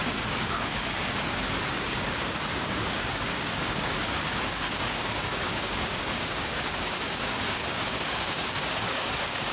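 Rushing water of a stone-lined garden stream and its small cascade, a steady wash that grows louder near the end.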